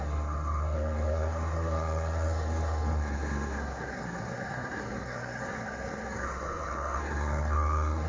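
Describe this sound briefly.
A 2007 Komatsu SK1020-5N skid steer's Yanmar 3.3-litre four-cylinder diesel running, its note shifting several times as the machine is worked.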